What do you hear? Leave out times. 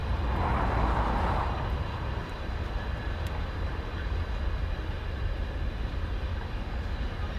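Loaded freight train of gypsum box wagons rolling steadily past: a continuous low rumble of wagon wheels on the rails.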